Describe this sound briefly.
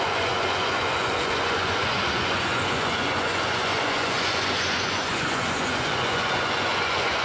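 Intermodal freight train of container and tank wagons rolling past at speed behind a Siemens ES64F4 EuroSprinter electric locomotive: a loud, steady rushing of steel wheels on rail.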